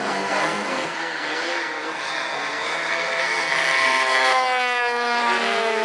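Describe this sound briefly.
Two giant-scale RC aerobatic planes' 120cc Desert Aircraft twin-cylinder two-stroke gasoline engines, throttling up and down through aerobatic manoeuvres so the pitch keeps wavering.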